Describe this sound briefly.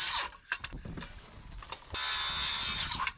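Makita circular saw cutting through a wooden rafter board in three runs.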